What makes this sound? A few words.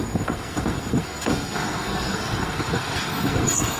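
cement mixer truck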